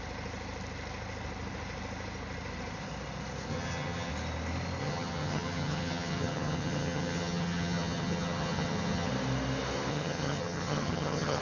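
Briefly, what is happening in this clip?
John Deere 4045TF four-cylinder turbo diesel of a jetter body, driving its high-pressure triplex water pump.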